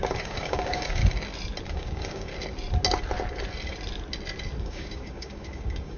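Handfuls of loose corn kernels dropping into an aluminium pressure cooker: a scatter of small clicks and patters as they land on the metal and on each other, with a few louder clinks about a second in, around two and a half seconds in, and near the end.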